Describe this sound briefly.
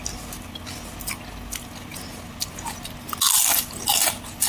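A person biting and chewing crisp kerupuk crackers, close to the microphone.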